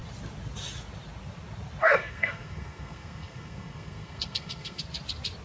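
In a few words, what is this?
dog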